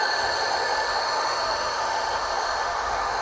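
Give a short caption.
Model Amtrak F40PH locomotives pulling a passenger train past, a steady running hum and hiss with a few held tones.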